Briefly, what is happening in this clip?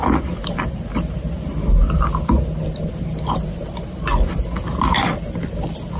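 Wet chalk being bitten and chewed close to the microphone.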